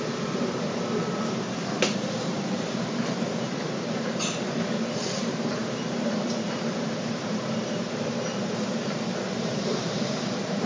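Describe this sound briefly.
Sydney suburban electric train running at speed, heard from inside the carriage by the doors: a steady rumble of wheels on rail with a faint hum, and a few sharp clicks from the track.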